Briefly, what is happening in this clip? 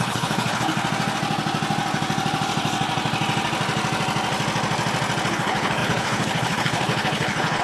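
Woodland Mills HM130 Max bandsaw sawmill running steadily, its engine driving the band blade through a Douglas fir cut.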